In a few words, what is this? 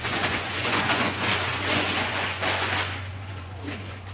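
paper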